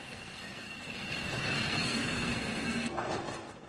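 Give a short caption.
A passenger train running, heard from inside a carriage.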